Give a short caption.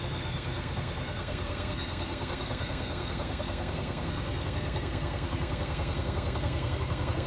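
Zanussi ZWF16070W1 washing machine turning its drum: a steady motor whine that wavers in pitch.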